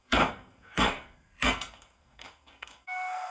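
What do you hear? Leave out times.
A hammer smashing an ATV's CV axle and joint held in a metal bench vise: a few light knocks.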